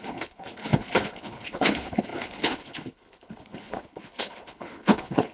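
Scissors cutting through the packing tape and cardboard of a large box: a run of sharp snips and scrapes, with a brief pause about three seconds in.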